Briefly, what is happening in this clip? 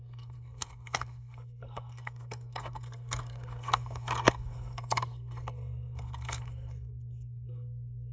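Irregular plastic clicks and knocks as a battery-powered smoke and carbon monoxide alarm is handled and AA batteries are pushed into its battery compartment, over a low steady hum.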